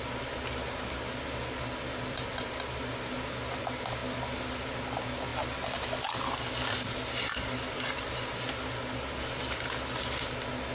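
Small hard-plastic toy playset being handled and turned over: scattered light clicks and taps of plastic, with a louder cluster of clacks a little past the middle. A steady low hum sits underneath.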